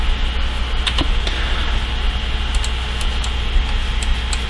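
Scattered faint clicks of a computer keyboard and mouse, a few keystrokes spread irregularly, over a steady low electrical hum and hiss.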